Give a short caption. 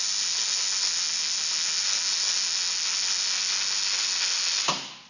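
Wire-feed welder arc sizzling steadily through one long continuous weld on the steel rack frame.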